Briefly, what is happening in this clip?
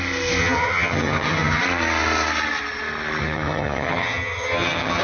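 Goblin 700 electric RC helicopter in flight: its three-bladed main rotor, spinning at about 2000 rpm, makes a loud steady chop over the electric motor's whine.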